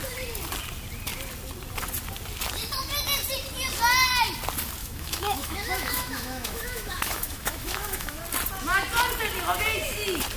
equipment used: Edirol R-09
Cub scouts ascending Mont Royal
Montreal, QC, Canada, 18 June